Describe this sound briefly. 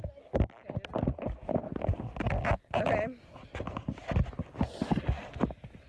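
Irregular knocks and rubbing of a phone being handled right at its microphone as it changes hands.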